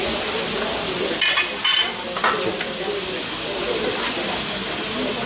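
Meat searing in a frying pan, a steady sizzle, with a few short sharp clicks about one and a half seconds in and again near the end.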